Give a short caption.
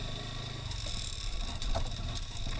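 Engine of a two-wheel-drive (2x2) off-road motorcycle running steadily, with a couple of sharp clicks or knocks.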